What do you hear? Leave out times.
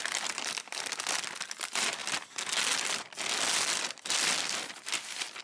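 Black plastic courier mailer bag being torn open and crinkled by hand: loud ripping and rustling plastic in a string of bursts with short pauses.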